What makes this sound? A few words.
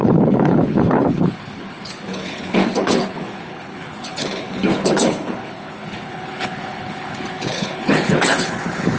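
pile driver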